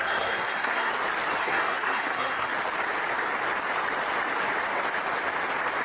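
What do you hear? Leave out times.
A large crowd applauding steadily, many people clapping at once.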